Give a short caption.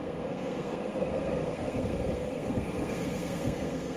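Sotetsu 21000 series electric train pulling into an underground station.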